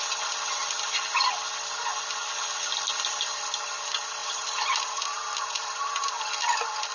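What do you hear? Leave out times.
Fish steaks frying in hot oil in a nonstick pan.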